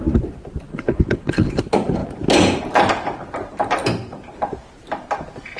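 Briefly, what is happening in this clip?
Metal suspension hardware clicking and knocking as a sway bar end link's bolts, washers and bushings are handled and fitted to the sway bar bracket by hand. The clicks come in irregular clusters.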